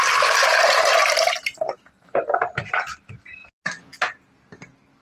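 Water and cut cluster figs poured from a plastic bowl into a pressure cooker: a steady splashing pour for about two seconds, then a few scattered knocks and clinks of the cooker and its lid being handled.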